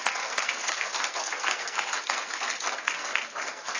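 Audience applauding: many people clapping together in a dense, steady wash of claps.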